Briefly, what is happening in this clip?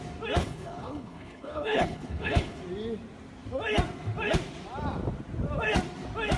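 Kicks and strikes smacking into Muay Thai pads, each hit with a short shouted call.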